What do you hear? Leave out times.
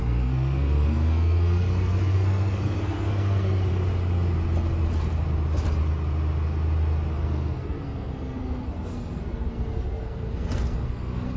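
Dennis Trident double-decker bus's diesel engine heard from the upper deck.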